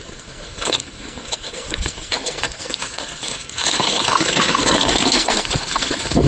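Small plastic toy wheelbarrow loaded with stones, pushed over gravelly dirt: scattered clicks, crunches and rattles. About halfway through a louder rushing hiss sets in, with a low thump near the end.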